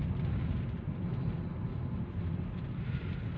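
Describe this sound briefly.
Steady low rumble of road and engine noise inside the cabin of a Mitsubishi Xpander driving at about 50 km/h.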